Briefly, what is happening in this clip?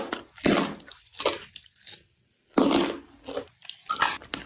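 Close-miked biting and chewing of a hard, crunchy piece of food.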